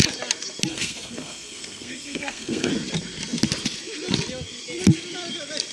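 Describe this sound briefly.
Irregular sharp clicks and knocks from safety gear, rope and hands while crossing a treetop ropes-course obstacle, over a steady high hiss.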